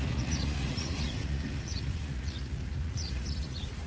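A small bird chirping repeatedly, short high falling notes, over a low rumble of road traffic that slowly fades.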